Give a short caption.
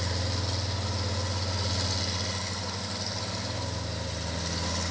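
Heavy diesel engines of logging machinery, a crawler bulldozer and a loaded logging truck, running steadily.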